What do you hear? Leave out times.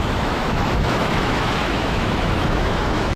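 Ocean surf washing onto a sandy beach.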